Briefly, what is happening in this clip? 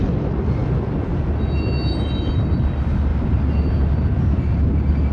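Empty centerbeam flatcars of a freight train rolling past with a steady rumble of wheels on rail.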